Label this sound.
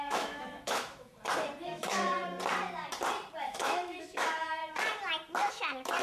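clapping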